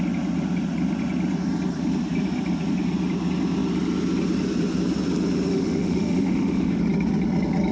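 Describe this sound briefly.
LS V8 swapped into a Dodge Ram, fitted with a new TSP Stage 4 camshaft, idling steadily while it warms up from a cold start.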